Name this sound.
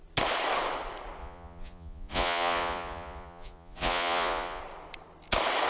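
pistol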